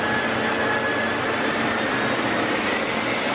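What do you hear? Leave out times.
BMW X6 M50d's tri-turbo 3.0-litre inline-six diesel running under load on a chassis dynamometer, the wheels driving the rollers, with a steady rush of noise and a whine that slowly rises and falls in pitch.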